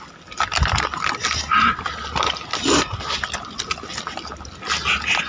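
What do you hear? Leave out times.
Children eating rice and vegetable curry with their hands: faint, irregular chewing and smacking mouth sounds with small clicks.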